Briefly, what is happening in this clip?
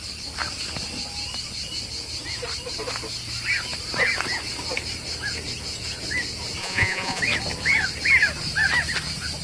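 Muscovy ducklings and goslings peeping in short, high chirps as they forage, over a steady high-pitched hiss.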